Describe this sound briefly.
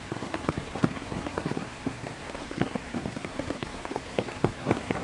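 Heavy rain falling on forest foliage: a steady rushing hiss filled with many separate, close drop hits on leaves.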